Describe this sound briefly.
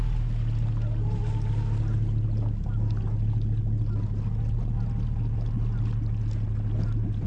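Engines idling steadily, a low even hum, while a bass boat backs off its trailer into the water on its outboard motor.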